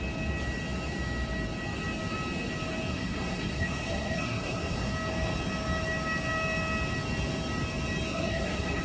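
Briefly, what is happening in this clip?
Steady whine of a jet airliner's turbine running at the stand: several high, level tones over a low rumble.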